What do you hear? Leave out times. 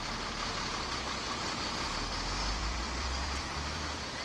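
Heavy box truck passing close by, its engine and tyres making a loud, steady rumble, with busy street traffic behind it.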